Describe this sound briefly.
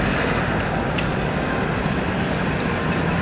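Heavy diesel engines running steadily: the CAT 336F excavator working its hydraulics as it digs, and the Scania R730 truck idling. Scattered clatter and scraping of broken concrete rubble comes from the bucket in the pile.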